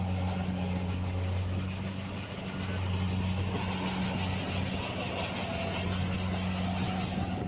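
Kubota rice combine harvester running in a muddy paddy: a steady, loud engine drone with a dense mechanical rattle from its working parts.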